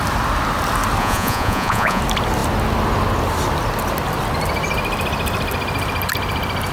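Koi gulping and splashing at the pond surface, with small wet plops and clicks among a steady outdoor hiss. A high pulsed trill from a small animal runs for about a second and a half past the middle.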